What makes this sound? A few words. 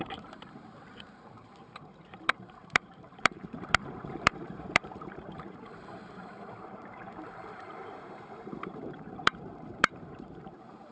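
scuba bubbles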